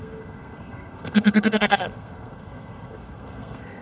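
A goat bleats once, about a second in: a wavering bleat lasting just under a second.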